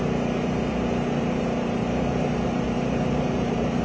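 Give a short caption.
Speedboat engine running steadily while towing a rider on a board.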